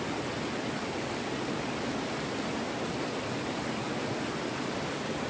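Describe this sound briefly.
Shallow river rapids rushing over rocks below a weir: a steady, unbroken noise of white water.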